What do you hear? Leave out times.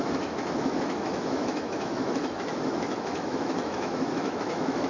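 Freight train of open-top wagons rolling past at speed, wheels giving a steady clickety-clack over the rails.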